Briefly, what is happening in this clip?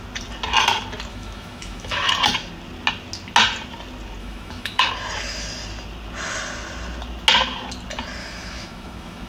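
Metal spoon clinking sharply against a ceramic soup bowl several times, with slurps of pho broth in between.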